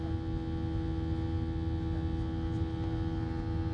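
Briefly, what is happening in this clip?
Cabin sound of a Boeing 737-700 climbing just after takeoff: its CFM56-7B turbofan engines at climb thrust make a loud, steady drone with a strong humming tone and several fainter steady tones.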